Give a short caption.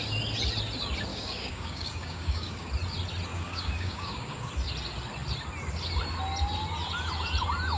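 Birds chirping and whistling, many short high calls overlapping.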